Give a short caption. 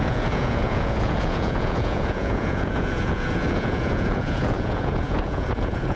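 KTM 125 SX's single-cylinder two-stroke engine heard onboard while riding.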